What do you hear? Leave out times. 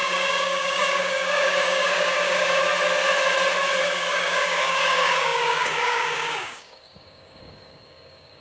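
Racing quadcopter's four T-Motor F40 II 2600kv brushless motors spinning triple-blade 5-inch props in a hover.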